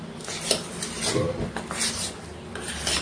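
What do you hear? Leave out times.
Hand mixing thick urad dal vada batter with chopped onion in a stainless steel bowl.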